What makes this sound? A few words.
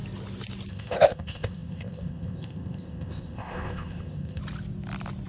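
water splashing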